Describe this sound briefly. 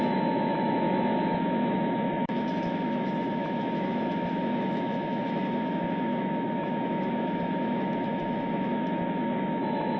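Hornby HM6000 control app playing its electric-locomotive running sound for a model electric locomotive: a steady mechanical hum and rattle with a constant whine.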